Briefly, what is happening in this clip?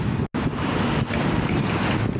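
Stunt scooter wheels rolling on concrete, a steady rumble with wind on the microphone, broken by several sharp clacks as the scooter lands and strikes the metal ramps.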